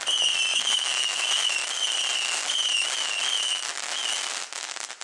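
Box of firework missiles going off: a wavering, high-pitched whistle over dense crackling and sharp pops. The whistle breaks briefly a couple of times and stops about four seconds in, and the crackling dies away near the end.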